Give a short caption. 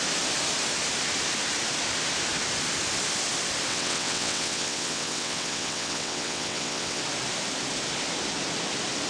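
Hurricane-force storm wind rushing through trees and shrubs, a dense steady hiss of thrashing leaves and branches.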